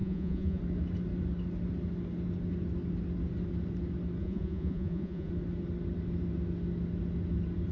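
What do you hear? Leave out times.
Cabin noise inside a Boeing 737-800 with its CFM56-7B turbofan engines running: a loud, steady low rumble.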